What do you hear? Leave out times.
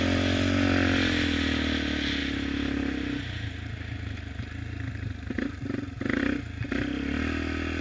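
A 2006 Yamaha Raptor 350 quad's single-cylinder four-stroke engine running as it is ridden through snow, its pitch rising and falling with the throttle.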